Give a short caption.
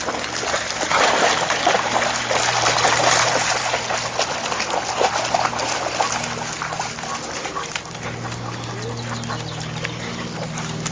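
English springer spaniels splashing and wading through lake shallows, with dog sounds among the splashing; the splashing is louder in two stretches.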